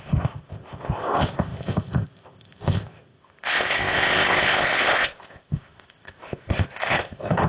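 Handling sounds of a small quilted leather handbag and its gold metal chain strap: scattered clicks and taps of the hardware, with a rustle lasting about a second and a half from about three and a half seconds in.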